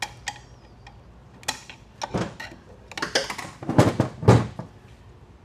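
Light metal clicks of a steel pick tool against a transmission's overdrive housing, then a few louder rough scraping and rubbing handling noises on the bench, loudest about three and a half to four and a half seconds in.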